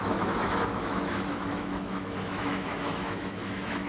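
A steady mechanical drone, like an engine running, with a low hum under a wide hiss. It comes in at the start and holds steady throughout.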